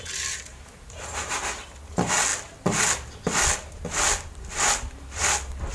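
Flattened rice (atukulu) being winnowed in a woven winnowing tray: the grains are tossed and land back with a rhythmic swishing rustle, about one and a half swishes a second, with a few sharper taps near the middle. The tossing shakes the loose husk off the rice.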